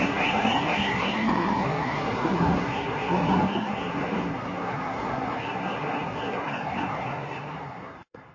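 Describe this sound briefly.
San Diego Trolley SD100 light-rail train passing through a station at speed.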